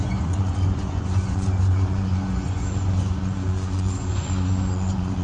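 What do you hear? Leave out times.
A steady low engine hum with a few pitched lines that shift slightly in pitch, like a motor running at an even speed, together with a dog's faint sniffing as it noses through dry grass.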